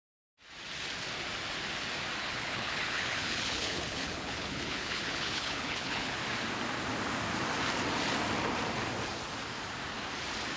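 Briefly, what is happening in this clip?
Heavy rain pouring onto a wet paved street, a steady hiss of drops hitting the surface and standing water.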